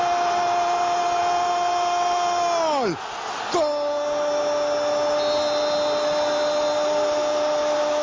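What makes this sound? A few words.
commentator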